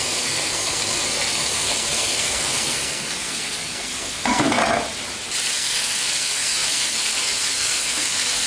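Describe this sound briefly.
Minced beef sizzling as it fries in hot non-stick pans, stirred and broken up with a spatula.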